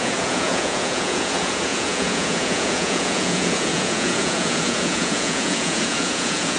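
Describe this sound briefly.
Several Märklin H0 model trains running at once on a large layout: a steady, even whirring rush of their small electric motors and metal wheels on the track.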